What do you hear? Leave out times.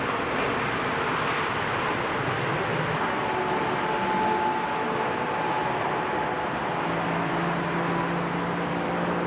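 Airbus A380 jet engines running: a steady rush of engine noise that shifts as the aircraft goes from climbing out to taxiing.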